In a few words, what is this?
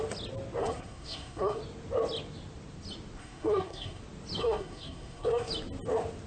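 dog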